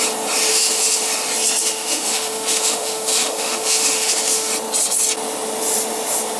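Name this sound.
spray booth fan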